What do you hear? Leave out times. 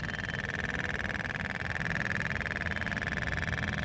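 Toy pop-pop steam boat running.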